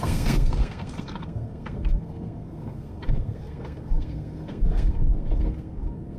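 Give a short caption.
Inside the cab of a 2020 Toyota 4Runner crawling through deep snow: the engine runs low under repeated thumps, knocks and creaks from the body and suspension.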